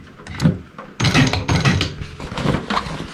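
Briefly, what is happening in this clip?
Canvas and a metal zipper rustled and shifted under an industrial sewing machine's presser foot, with scattered clicks.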